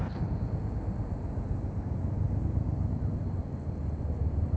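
Low, steady rumble of an approaching Metro-North Bombardier M7A electric multiple-unit train on the tracks.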